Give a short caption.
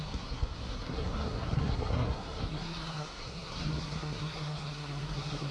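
Strong wind rushing across the microphone, swelling and easing, over the steady low hum of a quadcopter drone's propellers.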